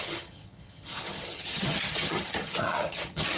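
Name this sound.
plastic bag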